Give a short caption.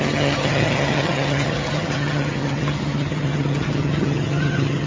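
A 150 cc single-cylinder four-stroke ATV engine with automatic transmission running while the quad is ridden around.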